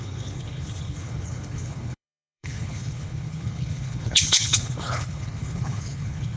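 Baby long-tailed macaque giving short rising squealing cries, one at the very start and one at the end, over a steady low rumble. About four seconds in there is a quick burst of sharp clicks, and the sound drops out for about half a second near one and a half seconds in.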